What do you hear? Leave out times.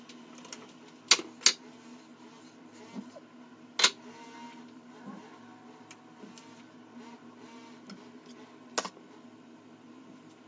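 Metal offset spatula spreading chocolate ganache over a tart, with a few sharp clicks as the blade knocks against the shell or tin, over a steady low hum.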